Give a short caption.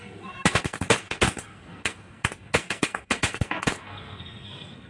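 Chatar patar firecracker packet going off on concrete.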